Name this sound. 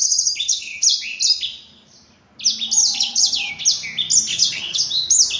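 finch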